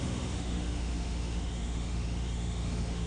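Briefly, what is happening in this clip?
Engine and propeller of a light aircraft in flight, droning steadily as heard inside the cockpit.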